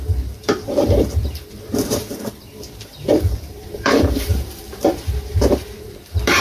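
Slotted metal spatula scraping and knocking against an aluminium kadai as thick, nearly cooked upma is stirred and turned, in irregular strokes about a second apart.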